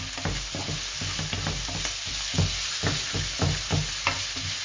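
Chopped vegetables sizzling as they sauté in oil in a frying pan, stirred with a wooden spatula that repeatedly scrapes and knocks against the pan, about three strokes a second.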